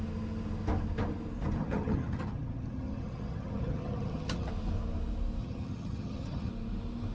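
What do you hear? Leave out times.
Excavator engine and hydraulics running steadily, heard from inside the cab, with a held hum under the drone.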